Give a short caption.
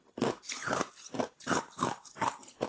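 Hard ice being bitten and chewed: rapid, irregular crunching and cracking.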